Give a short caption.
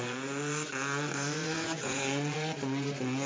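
Turbocharged 13B bridgeport rotary engine in a Toyota KE25 Corolla held at high revs through a long burnout.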